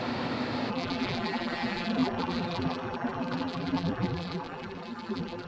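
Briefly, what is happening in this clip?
SEPTA electric commuter train running past on the station track and drawing away: a steady rumble of wheels on rail with a low motor hum.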